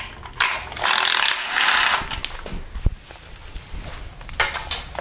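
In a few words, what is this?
power ratchet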